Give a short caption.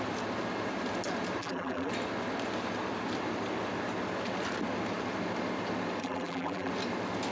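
Fire hose spraying water in a steady rushing hiss over a low running hum, with a few scattered light clicks.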